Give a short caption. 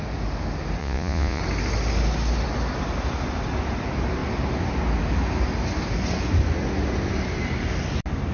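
Road traffic passing on a busy street.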